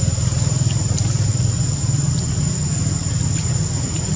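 A steady low engine rumble, with a constant high-pitched whine over it and a few faint short chirps.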